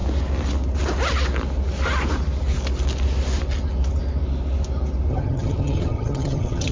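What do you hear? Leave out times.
Zippers on mesh packing cubes and a soft suitcase being drawn open and shut, with fabric rustling as clothes are handled, in short irregular strokes over a low steady hum.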